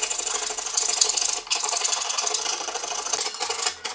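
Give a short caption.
Needle file rasping back and forth along the edge of a small metal pendant piece held against a wooden bench pin, in quick repeated strokes.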